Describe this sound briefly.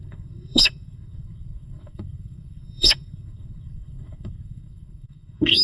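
Slaty-breasted rail (sintar) calls played as a hunting lure.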